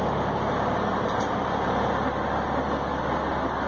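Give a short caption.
Steady running noise of an idling diesel semi truck, an even hum with no change in speed.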